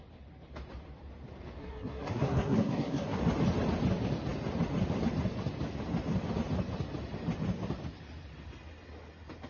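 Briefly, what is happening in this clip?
Nanpu limited express diesel train passing at speed.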